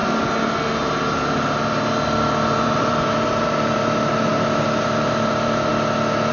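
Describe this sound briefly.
Semco VMC 1000 CNC bed milling machine running: a steady mechanical hum with a high whine and a few lower tones, holding even throughout.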